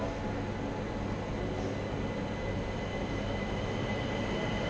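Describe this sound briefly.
Train running at a railway station: a steady low rumble with a thin high whine that slowly grows louder.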